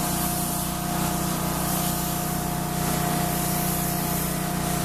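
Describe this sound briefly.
Steady hiss of compressed air from a gravity-feed spray gun spraying a nano coating onto steel, over a steady low machine hum.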